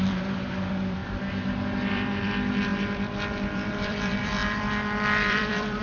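Chevrolet Camaro SS's V8 engine running hard at high revs through an autocross course, a steady engine note with a brief dip just after the start and small rises and falls in pitch.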